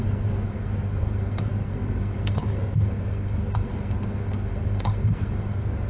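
A few faint, irregular clicks from a computer mouse, spread over several seconds, over a low steady hum.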